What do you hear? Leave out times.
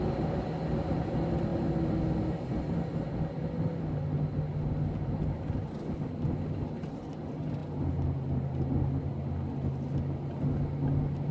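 Van engine heard from inside the cab while pulling away and accelerating, its note stepping up and dropping back several times. This is the driving where the owner reports an odd noise and a loss of power when accelerating below about 30 to 35 mph.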